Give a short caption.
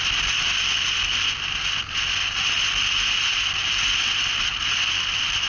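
Motorcycle riding at a steady speed: a steady engine hum under loud rushing wind noise.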